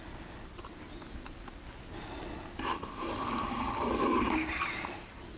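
Steel scriber of a dial height gauge being drawn across a stainless steel plate to scribe a bend line: a scratchy, squealing scrape of about two seconds starting about three seconds in, with a sharp click near its end. A few faint ticks of handling come before it.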